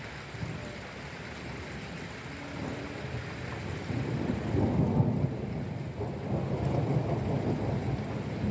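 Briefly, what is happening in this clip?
Thunder rumbling in several long rolls over steady rainfall.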